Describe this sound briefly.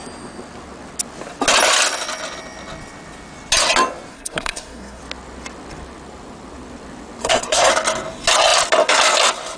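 Linemar toy pay telephone being handled.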